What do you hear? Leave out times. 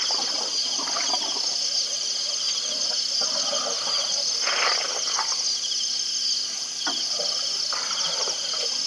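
Night chorus at a waterhole: a steady, high, pulsing trill of insects.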